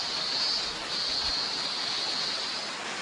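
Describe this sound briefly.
Rushing forest stream.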